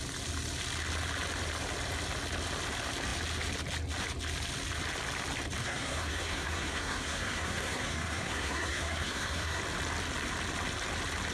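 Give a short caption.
Water from a hose rushing through a tractor oil cooler and spraying out of its far end, splashing into a puddle.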